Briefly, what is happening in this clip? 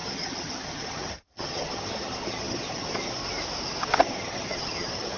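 Steady, high-pitched chorus of insects chirping.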